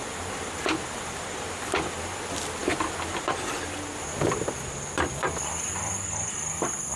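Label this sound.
knife chopping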